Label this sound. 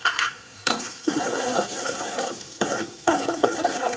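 frying food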